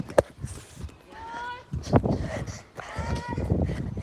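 Footsteps of a person running with the recording phone, with handling knocks and short vocal sounds over them.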